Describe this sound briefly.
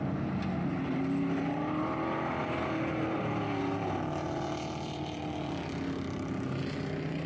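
Several dirt-track race trucks' engines running hard at racing speed. Their pitch rises and falls as the trucks accelerate, lift and pass by.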